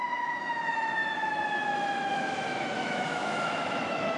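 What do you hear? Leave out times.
Seagrave fire engine responding.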